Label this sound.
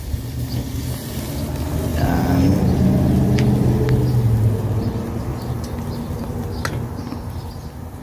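tongs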